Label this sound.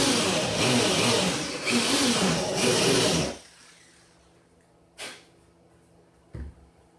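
electric drill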